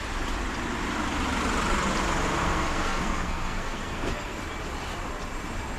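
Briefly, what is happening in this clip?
A faint emergency-vehicle siren wailing.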